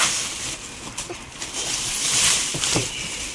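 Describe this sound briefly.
Protective plastic wrap rustling and crinkling in short bursts as it is pulled off the back of a flat-screen TV, with a few light handling knocks.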